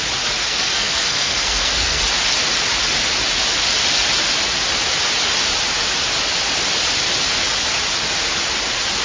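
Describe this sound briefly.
Heavy rain and hail falling steadily, an even, dense hiss with no single strikes standing out.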